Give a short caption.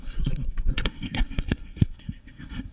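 Handling noise from a small camera being moved and set down on a shooting bench.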